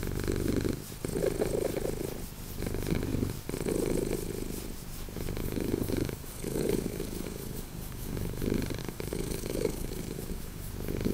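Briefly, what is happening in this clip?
A domestic cat purring close to the microphone, the purr swelling and easing in a steady rhythm with each breath in and out.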